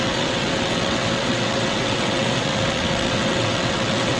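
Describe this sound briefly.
Doosan DNM400 vertical machining center jogging its axes.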